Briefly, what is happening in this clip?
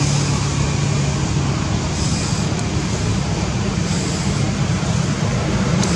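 Motor-vehicle traffic.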